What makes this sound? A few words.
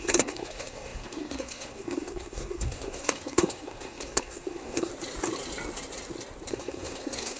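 bicycle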